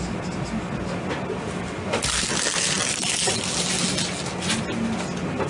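A knock about two seconds in, then about a second and a half of crinkling, as of plastic or foil packaging being handled.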